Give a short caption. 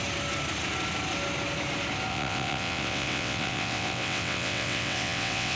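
KAI CC 206 diesel-electric locomotive running steadily as it passes close by hauling passenger coaches.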